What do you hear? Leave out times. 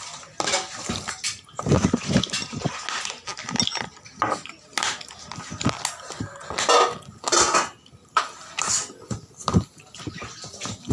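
Eating at a table: irregular small clicks and clinks of a utensil against a bowl and plastic food containers.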